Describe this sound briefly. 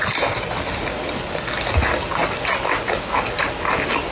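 Close-miked biting and chewing of crispy deep-fried pork intestine: a run of short, crackly crunches and wet chewing.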